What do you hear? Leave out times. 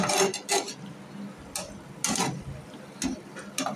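A spatula scraping and knocking against a nonstick frying pan while brinjal slices are stirred and turned in it, in irregular clicks and scrapes.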